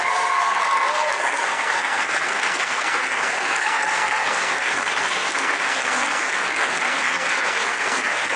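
Audience applauding steadily, with a few shouts and cheers over it in the first second or so and once more about four seconds in.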